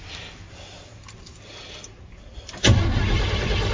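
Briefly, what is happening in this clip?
Starter cranking a 1978 Chevrolet truck's 350 small-block V8 on a cold start after months of sitting.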